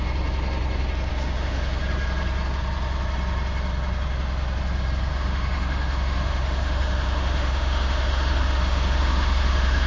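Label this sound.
forklift engine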